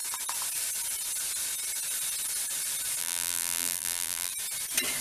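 Jaggery syrup pouring through a metal strainer onto grated coconut in hot ghee in a steel kadai, giving a steady soft sizzle as a wooden spatula stirs, with a light knock about four and a half seconds in.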